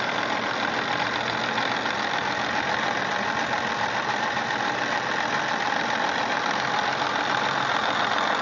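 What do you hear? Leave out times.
Milling machine cutting a V-groove into a metal block with a spiral end mill under coolant: a steady machining noise with a few held tones.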